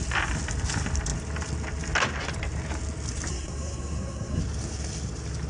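Scattered clicks and taps of a cast net's lead weights and loose shrimp on a fibreglass boat deck as the net is emptied, with one sharp knock about two seconds in, over a steady low rumble.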